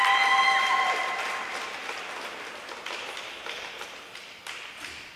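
Arena audience applauding a figure skater as he takes his starting position, with a long high cheer over the clapping at the start. The applause fades away over the following seconds.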